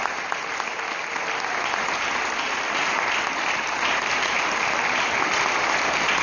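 Congregation applauding, dense and steady.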